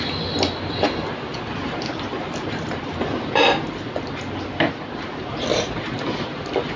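Eating rice by hand: fingers squishing and mixing rice with potato chochhori on a plate, with wet mouth and chewing sounds and scattered soft clicks. One louder sharp click a little past halfway.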